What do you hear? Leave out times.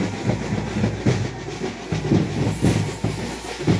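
Fast, dense drumming from a percussion ensemble, with rapid loud strokes that run on without a break.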